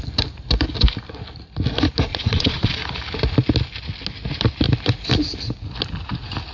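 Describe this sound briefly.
Close rustling, scratching and dense clicking of wood-pellet bedding and paper in a hamster cage, mixed with handling noise from the phone held right at it.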